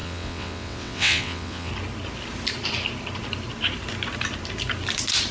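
Small clicks and crackles of Dungeness crab leg shells being handled and pulled apart by hand, with a sharper snap about half a second in and another near the end. A low steady hum runs underneath.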